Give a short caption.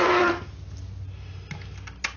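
Cordless drill/driver run in short bursts, backing out the screws of an engine cover.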